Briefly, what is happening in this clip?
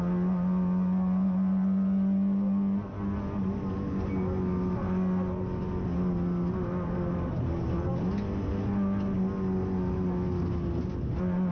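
Citroën ZX rally car's four-cylinder engine heard from inside the cockpit, run hard at high revs on a stage, with its pitch dropping and rising again a few times at gear changes and lifts.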